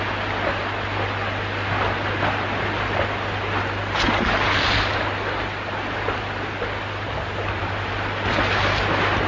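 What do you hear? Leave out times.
Sea water washing and splashing against a submarine's side.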